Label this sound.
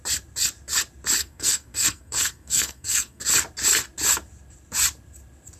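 rubbing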